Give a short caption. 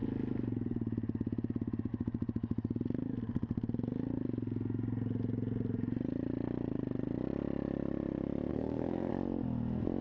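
A WPB 125cc pit bike's single-cylinder four-stroke engine running while riding along a dirt trail.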